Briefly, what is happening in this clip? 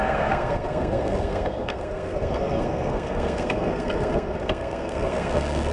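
Side-by-side UTV engine running under way, with tyres crunching over gravel and small stones ticking.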